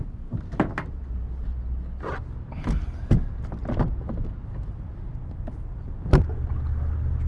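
Scattered knocks and clunks of fishing gear being handled against the plastic deck of a Hobie fishing kayak, about seven separate hits, the sharpest near the end, over a steady low rumble.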